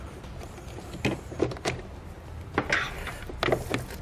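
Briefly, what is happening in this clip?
A new pleated engine air filter being slid and pushed into the plastic intake airbox of a 2018 Subaru Forester.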